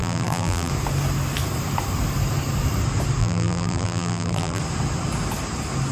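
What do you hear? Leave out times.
A steady chorus of insects trilling.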